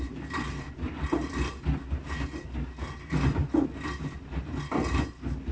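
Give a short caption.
Bosch front-loading washing machine mid-wash, its drum turning and laundry tumbling and sloshing in soapy water with irregular soft thuds.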